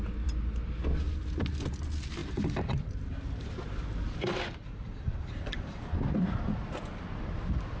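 Handling of a chain dog leash and a Renault Clio hatchback's boot: small clicks and jingles, then three sharp knocks, the loudest near the middle and near the end, as the tailgate is brought down and shut. A steady low rumble sits underneath.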